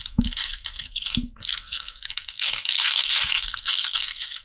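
Trading card pack wrappers crinkling and crackling as they are torn open and handled, with a couple of soft thumps early on. The crackling is densest about three seconds in.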